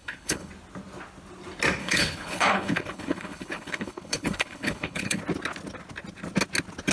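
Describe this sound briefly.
8mm spanner working a bolt on the idler pulley mounting inside a tumble dryer: irregular metallic clicks and clinks as the spanner is fitted, turned and repositioned on the bolt.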